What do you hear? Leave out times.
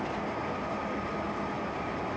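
A JR Central 211 series 5000 electric multiple unit running at speed through a tunnel, heard from behind the cab: steady wheel and running noise with a steady high whine throughout.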